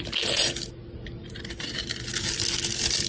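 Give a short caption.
Snap-off utility knife blade shaving thin curls off a bar of soap.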